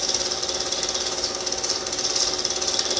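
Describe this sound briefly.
Cine film projector running: a fast, steady mechanical clatter over a constant motor hum.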